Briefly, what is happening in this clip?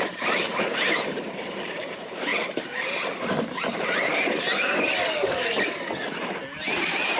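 Two Losi LMT electric RC monster trucks racing on dirt: their brushless motors and drivetrains whine, rising and falling in pitch, over tyres scrabbling on dirt.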